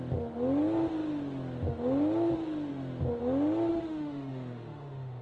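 BMW M340i's 3.0-litre turbocharged inline-six, breathing through a Remus aftermarket exhaust, free-revved while parked. The revs rise and fall three times, then drop back toward idle near the end.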